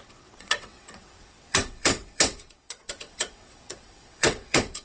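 Irregular sharp metal taps, about a dozen, the loudest coming in quick pairs and threes: a screwdriver being tapped to drive a small horseshoe retaining clip onto the parking-brake lever pin of a drum brake shoe clamped in a vise.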